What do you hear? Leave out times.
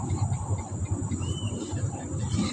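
Steady high-pitched chirring of insects, with a low rumble underneath and a few faint clicks.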